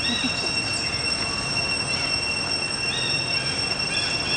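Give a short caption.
Steady, high-pitched drone of insects such as cicadas or crickets.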